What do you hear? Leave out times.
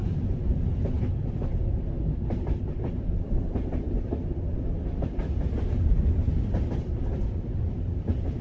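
Train running along the track: a steady low noise with the clickety-clack of wheels over the rail joints.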